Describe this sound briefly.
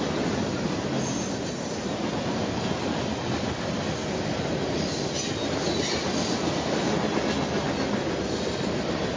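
Freight cars rolling past close by: a steady rumble and rattle of steel wheels on the rail.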